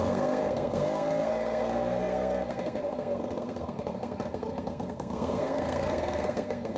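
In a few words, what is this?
outboard motor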